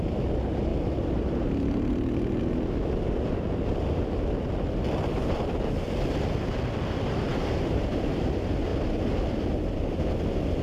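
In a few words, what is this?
motorcycle engine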